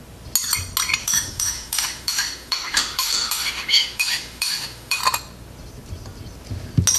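A utensil clinking against a small ceramic bowl in a run of sharp, ringing taps, about three a second for several seconds, while beaten eggs are emptied into a stainless steel mixing bowl. One more clink comes near the end.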